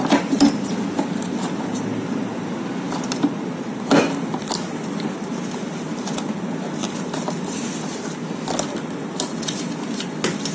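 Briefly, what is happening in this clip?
Scattered clicks, taps and rustles of hands seating a wrapped replacement battery into a kids' electric ride-on bike's battery bay and fitting parts around it.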